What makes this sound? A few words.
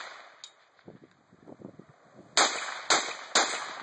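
rifle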